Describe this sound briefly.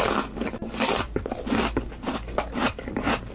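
Whole raw onion being bitten and chewed: crisp, wet crunching that runs on throughout.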